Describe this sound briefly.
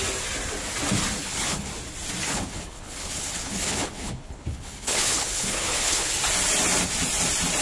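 Dry hay rustling and crackling as it is handled and pushed into wooden rabbit hutches.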